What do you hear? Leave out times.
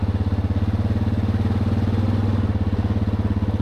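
ATV engine running at a steady speed while riding, with a fast even pulse and a strong low hum.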